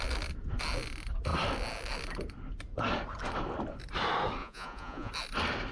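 Fishing reel working under heavy load against a big fish, its gears and drag ratcheting. The angler's strained breaths rise over it about 1.2, 2.5 and 4.2 seconds in.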